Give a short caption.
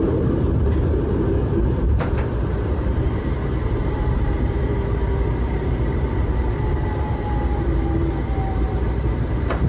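Cabin sound of an electric light-rail tram running: a steady low rumble with thin electric whining tones, one of which glides down in pitch, and a few short clicks.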